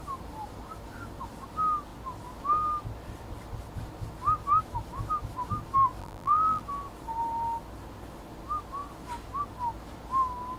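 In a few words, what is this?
whistling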